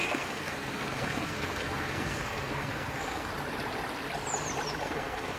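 Shallow creek water trickling and flowing steadily through and past a beaver dam of piled sticks.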